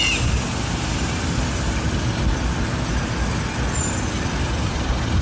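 A grackle gives one short, slightly falling call about a third of half a second in, over a steady low rumble of distant traffic.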